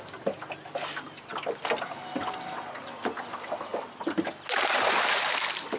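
A few light knocks and clicks as a blue catfish is handled in the boat. About four and a half seconds in comes a loud splash lasting under two seconds as the fish is released over the side into the lake.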